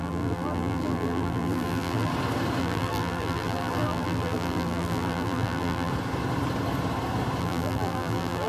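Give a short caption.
Steady low rumble of city traffic, with transit buses idling at the curb.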